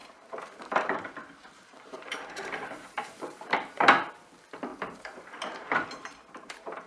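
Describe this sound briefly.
Golding Pearl No. 3 letterpress platen press running.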